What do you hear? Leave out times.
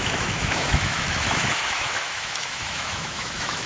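Steady outdoor wash of small waves lapping in shallow water, with wind on the microphone.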